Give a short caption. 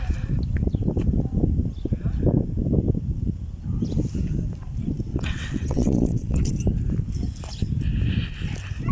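Strong gusty wind buffeting the phone's microphone.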